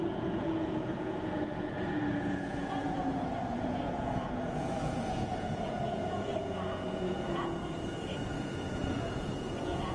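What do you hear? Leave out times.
Nankai Rapi:t limited express electric train pulling in and braking, its motor whine falling slowly in pitch as it slows.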